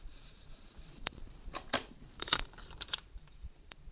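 A sticker peeled off its backing and a sticker sheet handled against paper: rustling with several sharp crackles spread over a few seconds.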